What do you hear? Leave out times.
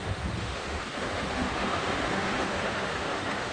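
Heavy rain with traffic on a waterlogged road: a steady hiss of rain and tyres on wet asphalt under a low vehicle rumble.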